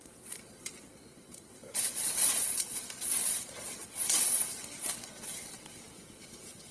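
Dry leaves and brush rustling as a man works at a bamboo-and-vine snare on the forest floor, with a sharp crack, like a twig or stick snapping, about four seconds in. A few light ticks come before the rustling starts.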